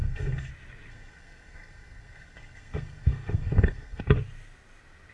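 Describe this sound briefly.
A CrossCountry Class 220 Voyager diesel train pulling away.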